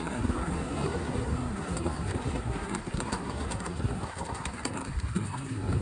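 Wind buffeting the phone's microphone: a steady low rumble that rises and falls in gusts.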